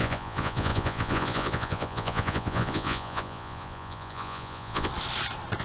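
Typing on a computer keyboard: a fast run of key clicks for about three seconds, then a few scattered keystrokes, with a short hiss about four and a half seconds in.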